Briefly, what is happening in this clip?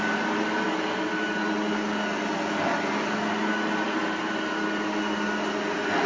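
Hoover Junior U1104 upright vacuum cleaner running continuously: a steady motor hum with a thin high whine above it.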